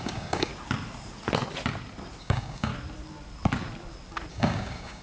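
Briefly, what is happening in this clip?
Basketball bouncing on an asphalt outdoor court.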